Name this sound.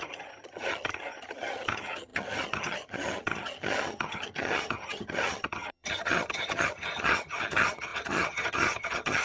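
file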